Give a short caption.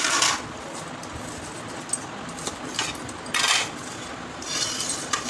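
Wheel pizza cutter rolling through a crisp, ghee-toasted bread sandwich on a plastic chopping board.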